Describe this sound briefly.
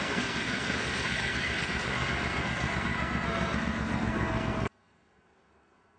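D1 diesel multiple unit approaching and passing close by.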